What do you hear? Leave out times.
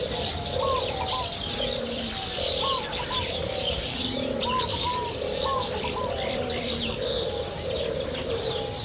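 Aviary bird chorus: doves cooing over and over under a steady mass of high chirping from many small birds.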